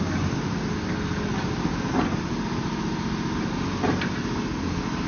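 Caterpillar 336E hydraulic excavator's diesel engine running under load as its sorting grab works at a building's roof, with a few short, faint knocks of breaking material about one and a half and three and a half seconds in.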